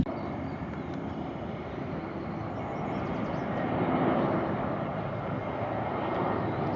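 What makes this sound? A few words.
jet aircraft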